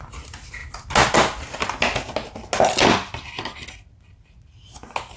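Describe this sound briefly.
Hands handling a metal Blu-ray steelbook case and its discs: scattered clicks, scrapes and rustles as the discs are pressed into the plastic tray, a card insert is handled and the case is closed.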